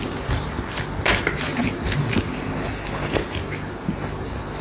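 Tarot cards being picked up and handled on a tablecloth: a few soft taps and card rustles, the clearest about a second in and again near the three-and-a-half-second mark, over quiet room tone.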